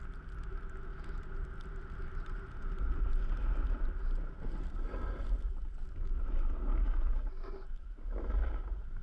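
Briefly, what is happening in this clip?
Wind buffeting the microphone of a camera worn by a rider being towed over snow, with low rumbling gusts, over a steady hiss of the rider sliding over packed snow.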